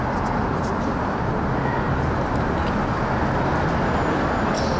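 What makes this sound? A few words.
traffic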